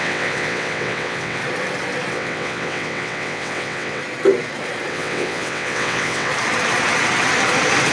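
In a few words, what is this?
model train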